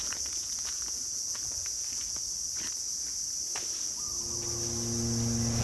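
Steady high-pitched drone of tropical insects, with scattered light clicks and crunches of footsteps on dry litter and twigs.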